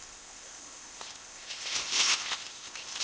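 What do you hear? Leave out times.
A faint, steady, high-pitched insect drone with a few sharp clicks.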